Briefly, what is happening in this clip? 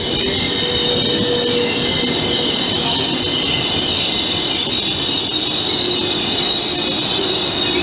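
Frecciabianca passenger train hauled by E.414 electric locomotives pulling into a station platform. Its coaches rumble past while the brakes squeal in several steady high tones as it slows.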